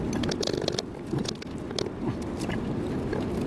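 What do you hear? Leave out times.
Scattered short knocks and clicks of a red plastic hammer tapping at a bus engine's air compressor and of tools against metal, over a steady low rumble.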